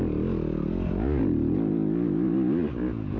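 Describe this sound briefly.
Yamaha YZ250FX dirt bike's single-cylinder four-stroke engine ridden hard on a hot lap, revving up and dropping back again and again as the bike accelerates and slows, with a few sharp clicks and knocks.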